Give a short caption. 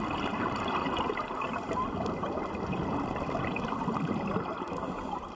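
Continuous underwater gurgling and rushing water with scuba divers' breathing bubbles, rising and falling in strength.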